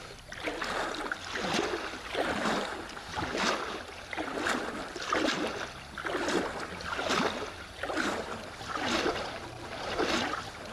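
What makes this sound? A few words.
kayak paddling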